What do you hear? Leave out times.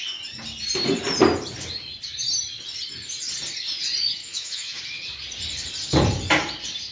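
A flock of captive siskins twittering and chirping without pause.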